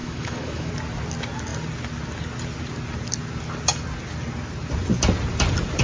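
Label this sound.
cutlery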